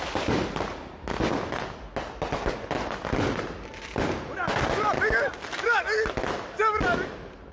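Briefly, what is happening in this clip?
Firecrackers and ground fireworks going off: a rapid, irregular string of sharp bangs.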